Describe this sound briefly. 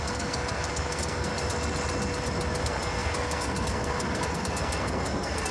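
Two diesel locomotives, an EMD SD40-2 and a GE AC44CW, pull a freight train slowly past at close range. The engines rumble, the wheels clatter over the rails, and the sound grows steadily louder as the locomotives come alongside.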